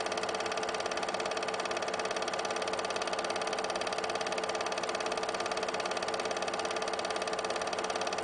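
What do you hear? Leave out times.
8mm film projector running steadily, an unchanging mechanical whir.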